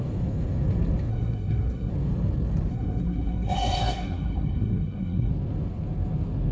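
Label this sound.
steam locomotive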